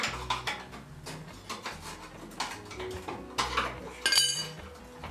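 Steel hand tools (ratchet, wrenches, sockets) clinking and clanking against each other and against the car's front suspension parts as they are picked up and used. There is a string of short knocks, with one ringing metal clang about four seconds in.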